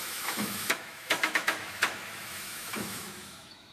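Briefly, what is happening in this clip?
fastFrame canvas-stretching machine at work.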